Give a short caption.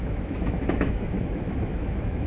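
Passenger train running at speed, heard from inside the carriage.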